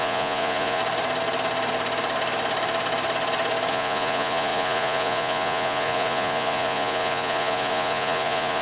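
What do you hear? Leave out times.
Home-movie film projector running steadily with an even mechanical whir.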